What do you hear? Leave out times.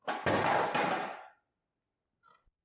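Black plastic D-Link router being kicked across a wooden plank floor.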